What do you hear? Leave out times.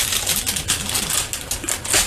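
Thin plastic bags of diamond painting drills crinkling as a strip of them is handled and unfolded, with irregular crackles.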